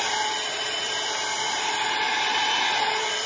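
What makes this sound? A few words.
hair dryer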